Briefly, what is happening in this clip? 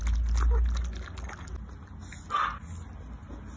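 Pomeranian puppy lapping goat milk from a ceramic bowl: a run of small wet licking clicks.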